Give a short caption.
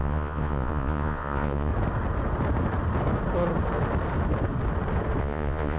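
Wind buffeting the microphone and road and traffic noise while riding an e-bike, a loud, dense, steady rumble heaviest in the low end.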